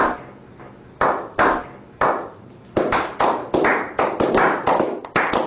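A small group's slow clap: a few single claps, spaced a half-second to a second apart, then from about halfway a quicker, steady clapping of about three or four claps a second.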